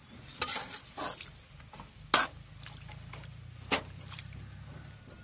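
Flat metal spatula stirring thick chicken curry in a metal pot: a few sharp clinks of the spatula against the pot, the loudest about halfway through, over wet sloshing of the gravy and a steady low hum.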